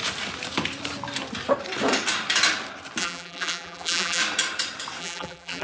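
Dalmatian mother and her 4½-week-old puppies moving about: scuffling with sharp clicks and scrapes, and a clinking metal food bowl as the mother eats. The loudest clatter comes about three and a half seconds in.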